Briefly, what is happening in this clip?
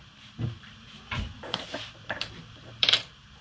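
A string of separate clicks and knocks of kitchen items being handled, some ringing briefly.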